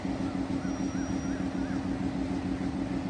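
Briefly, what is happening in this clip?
Class M10A diesel locomotive's engine idling steadily: an even, low hum with a fast pulsing beat.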